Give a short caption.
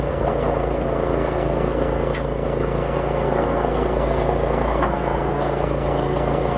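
Small gas engine of a 25-ton YardMax log splitter running steadily, its note shifting briefly a few times, with maple rounds cracking and splitting.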